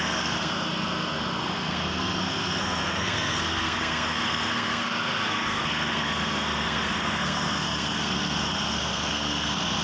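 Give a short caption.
Dewan Foton 550 tractor's diesel engine running hard under heavy load, hauling a trolley loaded with mud.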